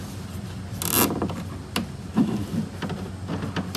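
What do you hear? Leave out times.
Cable ties being pulled tight through their locking heads in short pulls, each a quick ratcheting zip.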